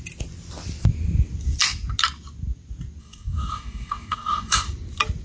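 A few sharp clicks or knocks, the loudest about one and a half seconds in and again near the end, over a low rumble.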